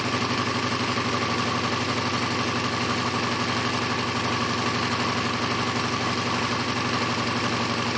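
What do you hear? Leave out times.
ASP FS400AR five-cylinder four-stroke radial model aircraft engine running with a Menz 20x10 propeller.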